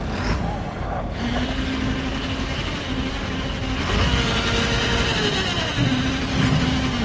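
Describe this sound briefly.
Metra Electric Highliner electric multiple-unit commuter train approaching: several whining tones and wheel noise on the rails grow louder as it nears.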